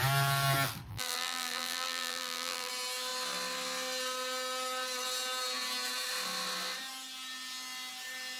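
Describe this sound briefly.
Corded oscillating multi-tool running with a steady high buzz as its blade cuts into a wooden frame piece. The pitch wavers now and then as the blade takes load.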